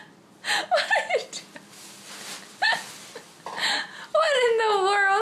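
Playful high-pitched voice sounds: a few short squeaky calls with falling pitch, then a long wavering drawn-out vocal sound near the end.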